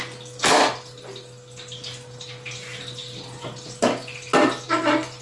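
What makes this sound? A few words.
handling noise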